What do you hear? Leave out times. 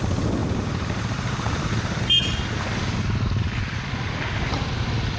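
Single-cylinder motorcycle engine running with a steady low throb.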